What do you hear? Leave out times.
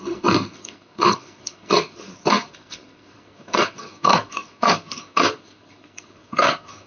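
Large tailor's shears cutting a paper pattern.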